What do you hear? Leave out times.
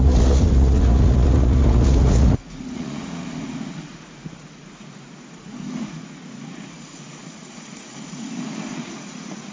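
Loud rumble from a camera mounted on the body of a 2019 Suzuki Jimny 1.5 as it drives off-road: its engine, wind and vibration on the microphone, with scattered knocks from the rough ground.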